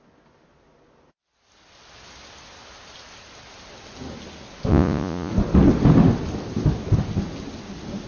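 Steady rain hiss fading in after a brief cut to silence, with loud rolling thunder rumbling in about five seconds in.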